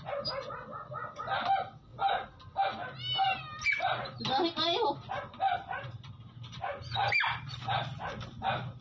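A dog in a pet carrier barking and yelping repeatedly, some calls sliding up in pitch.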